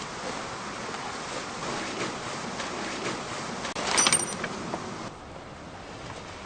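Fabric of a roof-rack shower privacy tent rustling as it is unrolled and let down from its bag, with a short metallic jingling clatter about four seconds in, the loudest sound.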